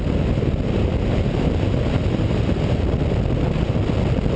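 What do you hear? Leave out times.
2004 Infiniti G35 coupe's 3.5-litre V6, fitted with a short-ram intake and a 350Z Y-pipe, pulling hard around a racetrack, heard from the cabin.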